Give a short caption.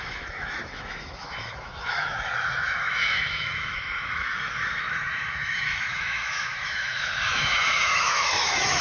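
Model F-15 Eagle jet's engine whining as it flies overhead, the pitch rising and falling as it circles. It is loudest in a close pass near the two-thirds mark, where the whine sweeps sharply down in pitch as the jet goes by.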